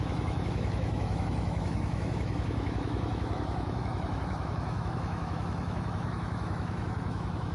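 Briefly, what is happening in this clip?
Engine-driven peanut-shell grinding machine running steadily at full speed, grinding peanut shells, with a dense rushing noise over the engine's steady drone.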